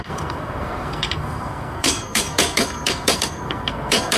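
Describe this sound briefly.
Hand tool tapping on sheet lead while fitting chimney step flashing: a few scattered knocks.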